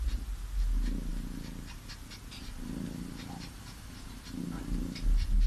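Young cat purring in slow swells, about one every two seconds, with faint quick clicks of sucking as it kneads and suckles a cloth like a nursing kitten. A low rumble rises near the end.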